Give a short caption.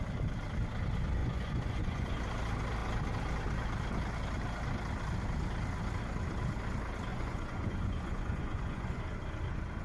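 DAF XF 95.480 tractor unit's 12.6-litre inline-six diesel idling steadily.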